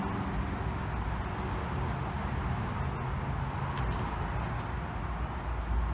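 Steady ambient rumble and hiss with no distinct event, only a few faint ticks about three to four seconds in.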